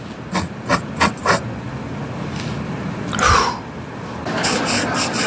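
A few light clicks, a short creak about three seconds in, then a pen scratching quickly across paper near the end.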